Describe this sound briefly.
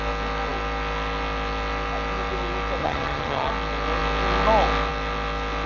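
Electrical mains hum and buzz on the audio feed, made of many steady tones at once.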